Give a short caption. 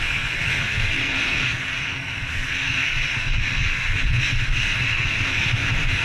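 Fischer RC4 World Cup skis running and carving on groomed snow, with wind rushing over the microphone.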